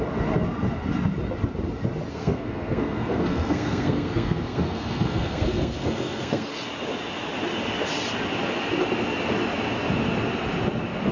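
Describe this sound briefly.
Bogies of a KRL commuter electric train rolling over a railway switch: a steady rumble of steel wheels on rail, with scattered sharp clanks as the wheels cross the points and joints and a few brief wheel squeals.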